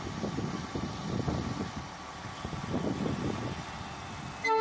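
Coupled diesel light rail trains moving slowly, with a low, uneven engine and running-gear rumble. Near the end comes one short, loud horn toot.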